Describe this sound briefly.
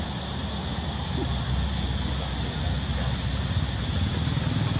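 Steady outdoor background noise.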